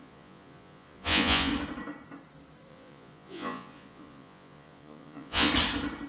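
Plate-loaded barbell set down onto a power rack's safety arms twice during rack pulls, each a heavy metallic clank with a deep thud and ringing. A lighter clank comes between them as the bar is lifted off the arms.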